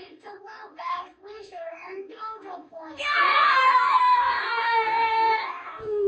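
Young children's voices singing a short wavering phrase, then a loud, held cry starting about three seconds in that falls slightly in pitch.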